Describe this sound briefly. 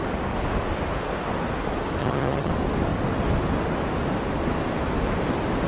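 Steady wash of surf breaking on a sandy beach, with wind blowing on the microphone adding a low rumble.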